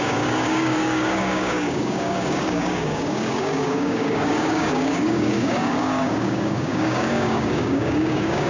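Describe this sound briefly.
Several dirt-track modified race cars running laps on a dirt oval.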